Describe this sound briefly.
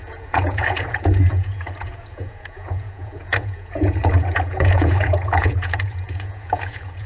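Water splashing and sloshing around a stand-up paddleboard as it is paddled, picked up by a camera on the board, over a steady low rumble.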